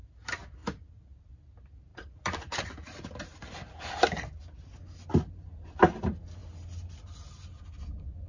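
Cardboard perfume box being opened and handled: rubbing and scraping of the card, with a series of sharp taps and knocks, the loudest about five and six seconds in.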